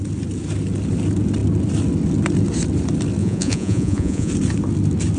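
Steady low hum of an open refrigerated supermarket display case, with scattered light clicks and crackles of plastic meat trays being picked up and handled.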